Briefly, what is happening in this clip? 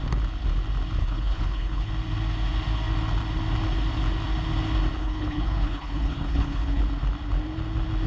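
Small powerboat's engine running at speed with a steady drone, its pitch wavering a little, over heavy wind and water rush.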